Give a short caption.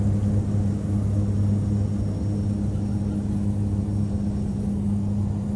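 DHC-3 Otter floatplane's engine and propeller running steadily at high power during its takeoff run on the water, heard from inside the cabin as a steady low hum.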